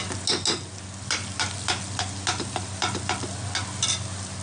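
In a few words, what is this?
stirring pot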